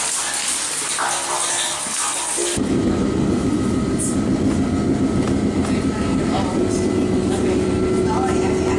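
Steady low rumble of a moving train heard from inside the carriage, starting abruptly about two and a half seconds in after a stretch of hissy outdoor ambience; a steady hum joins the rumble about six and a half seconds in.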